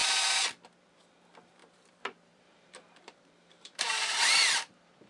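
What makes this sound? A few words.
cordless drill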